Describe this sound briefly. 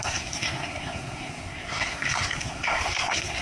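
Bare feet wading through shallow muddy water, with irregular sloshes and splashes as each step goes in and out.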